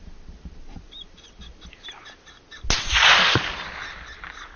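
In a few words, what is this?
rifle shot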